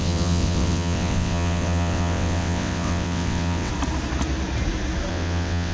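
Steady low rumble of outdoor street noise, like traffic or a vehicle engine running, gradually softening toward the end.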